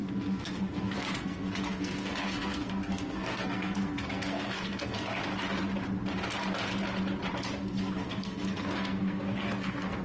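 Rustling, crinkling and light knocks of small gifts and their packaging being handled and stuffed into a Christmas stocking, irregular throughout, over a steady low hum.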